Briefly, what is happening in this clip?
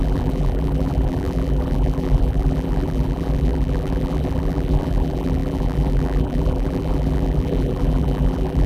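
Steady low rumble of cabin noise inside an Airbus A320neo airliner on its approach: engine and airflow noise heard from a window seat.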